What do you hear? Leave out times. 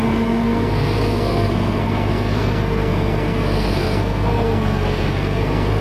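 Diesel engine of an Atlas wheeled excavator running steadily while its hydraulic boom and bucket move, a continuous low hum with a faint steady whine over it.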